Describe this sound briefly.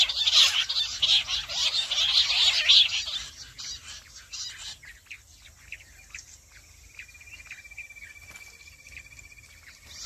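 Jungle bush quail calls.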